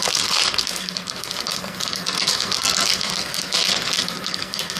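Foil blind-bag wrapper of a Funko Mystery Mini crinkling and crackling in the hands as it is squeezed and opened, with the sharpest burst of crackle about half a second in.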